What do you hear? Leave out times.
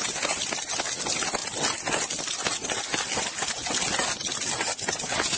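Body-worn camera jostled during a foot chase: a continuous clatter of rubbing and jolts from running, over a steady hiss.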